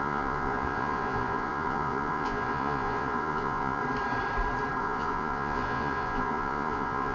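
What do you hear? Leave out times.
A steady machine hum made up of several fixed tones, unchanging throughout, with a few faint knocks now and then.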